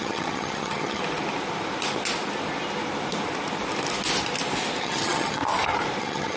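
Utility knife blade cutting along a thin wooden sheet, a few sharp clicks and scrapes, then a louder clatter about five and a half seconds in as the sheet is lifted and turned on the mat. A steady hum runs underneath.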